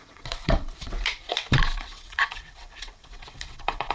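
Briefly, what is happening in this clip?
Handling noise as the chassis of a Roberts RFM3 radio is worked loose from its wooden case.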